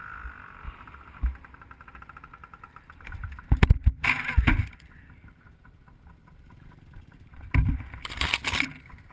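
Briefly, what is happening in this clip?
Yamaha PW80 two-stroke dirt bike engine running steadily on the trail.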